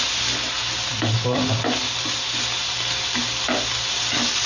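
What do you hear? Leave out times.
Diced carrot and chicken breast strips stir-frying in oil in a wok: a steady sizzle.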